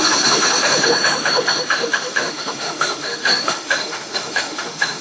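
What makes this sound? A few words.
sewing machine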